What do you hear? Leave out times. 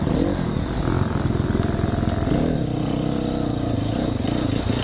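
Off-road dirt bike engine running under changing throttle as the bike rides over a rocky trail, heard from the rider's body-mounted camera.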